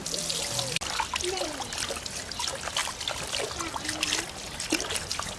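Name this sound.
water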